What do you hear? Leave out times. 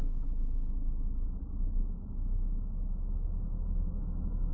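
Steady engine and road noise of a car being driven.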